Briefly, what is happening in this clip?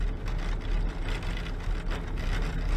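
Vehicle cabin noise while driving on a sandy dirt road: engine and tyre noise with a deep rumble and frequent knocks and rattles from the rough track.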